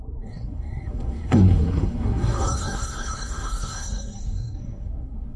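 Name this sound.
telephone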